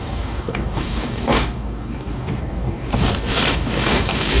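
Wooden shed doors being swung shut: a sharp knock about one and a half seconds in, then scraping and rattling of the boards and latch, and a low thump near the end.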